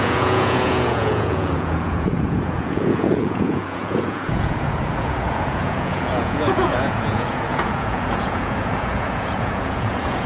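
Street traffic noise from cars going by on a busy road, a steady wash of engine and tyre sound that shifts about halfway through, with indistinct voices in the background.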